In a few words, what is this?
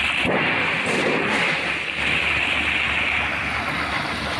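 pump discharge water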